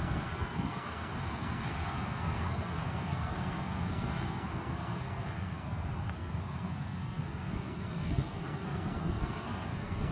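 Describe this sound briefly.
Boeing 737-400's CFM56 turbofan engines running at taxi power as the jet rolls along the runway.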